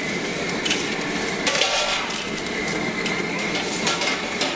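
Steady low rushing of a propane jet burner heating a stockpot at the boil, with a few knocks and clinks of a paddle against the stainless steel perforated basket.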